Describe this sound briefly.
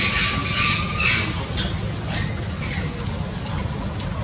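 A macaque splashing and rustling as it climbs from muddy water onto a branch: irregular bursts of splashing over a steady low rumble.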